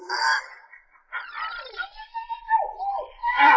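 A person's voice letting out wordless cries and exclamations, the pitch sliding up and down, in a small room.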